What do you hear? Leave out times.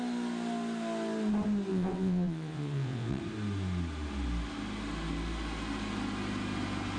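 Toyota Blacktop 20-valve 4A-GE four-cylinder on a chassis dyno, running with no exhaust fitted after the 2-1 front pipe section.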